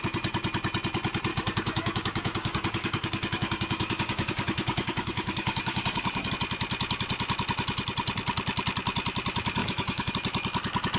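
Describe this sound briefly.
Small engine of a motorized outrigger boat running with a rapid, even pulsing.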